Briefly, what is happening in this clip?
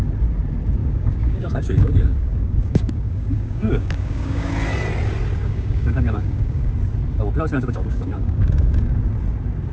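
Steady low rumble of a Nissan sedan's engine and tyres heard from inside the cabin while driving, with a few faint voice fragments and clicks over it.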